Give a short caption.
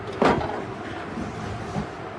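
Metal housing of a casting vacuum machine being handled and its cover lifted off: a handful of sharp knocks and scrapes of the panel.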